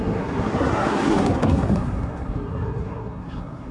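A car driving past close by on asphalt: its engine note rises as it approaches and drops sharply as it passes, about one and a half seconds in. Tyre and road noise then fades away.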